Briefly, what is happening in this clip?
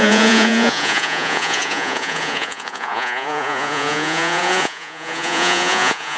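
Rally car engines accelerating hard, the pitch climbing and dropping back at each gear change several times. The sound cuts abruptly between different cars.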